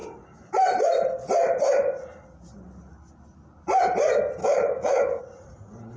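A dog barking in two runs of four or five sharp barks, the runs about three seconds apart.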